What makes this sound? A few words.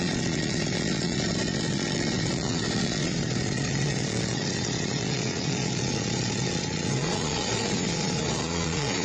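small engine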